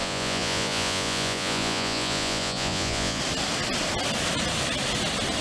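Ocean surf washing in over the sand: a steady, loud rush of breaking waves and foaming water.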